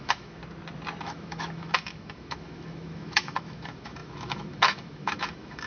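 Thin clear plastic water bottle crackling and clicking in irregular sharp snaps as it is handled and wrapped around a tomato stalk, with two louder snaps a little past the middle.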